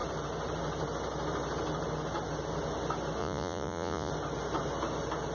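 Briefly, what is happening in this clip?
Tracked hydraulic anchor-drilling rig running steadily while drilling casing and rod into the ground: its engine and hydraulics make one continuous machine noise.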